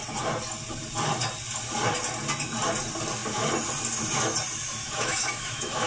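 Norfolk & Western 1218, a Class A 2-6-6-4 articulated steam locomotive, rolling slowly: its running gear clanks in a rhythm of about two knocks a second over a steady hiss of steam.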